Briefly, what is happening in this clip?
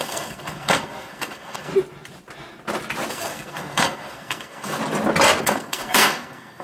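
Handheld-camera handling noise from hurried movement: irregular knocks, thumps and rustling of clothing.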